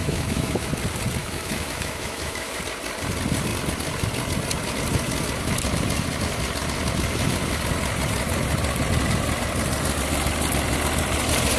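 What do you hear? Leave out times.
Ford 3000 tractor's three-cylinder engine running steadily under load while driving a rotary tiller whose tines churn through soil and old corn stalks.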